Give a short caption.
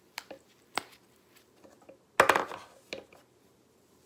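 Plastic lip balm sticks handled on a wooden tabletop: a few light clicks.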